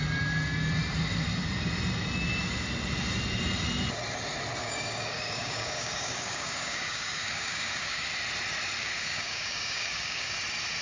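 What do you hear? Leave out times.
Pratt & Whitney Canada PW123AF turboprop engine on a Canadair water bomber starting up: a turbine whine rising steadily in pitch over a low rumble.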